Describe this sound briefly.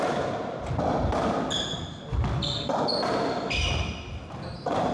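A racketball rally in a squash court.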